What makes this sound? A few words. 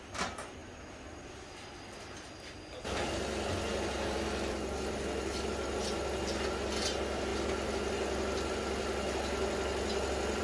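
machinery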